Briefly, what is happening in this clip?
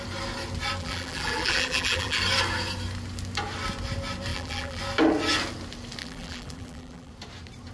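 Metal spatula scraping across the steel top of a Blackstone flat-top griddle to lift a taco with fried cheese, over light sizzling.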